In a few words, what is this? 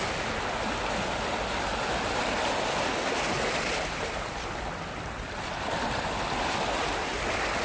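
ocean waves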